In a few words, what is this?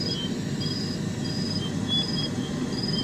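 insect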